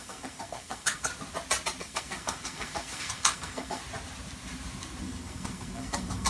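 Felting needle jabbing repeatedly through wool roving into a foam block: faint, irregular soft clicks, several a second. A low hum comes up in the second half.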